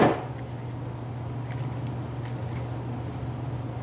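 A Cooper SK2000 HDPE helmet shell knocks down onto a wooden tabletop once at the very start, followed by a few faint handling clicks over a steady low hum.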